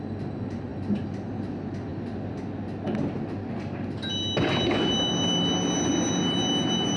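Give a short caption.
Inside a CAF Urbos 3 tram's driver's cab, a steady low rumble while the tram creeps forward.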